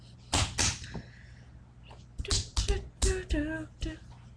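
Sharp hand slaps: two about half a second in, then a quick run of slaps and taps in the second half, mixed with short wordless vocal sounds.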